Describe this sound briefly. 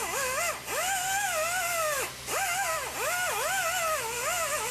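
A dog whining and howling in a run of long, wavering cries that rise and fall, over the steady buzz of an AC TIG welder welding a crack in an aluminium alloy rim.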